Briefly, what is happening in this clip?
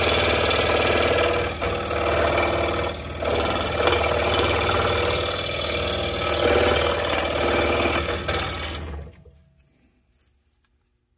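Scroll saw running, its reciprocating blade cutting letters out of quarter-inch wood.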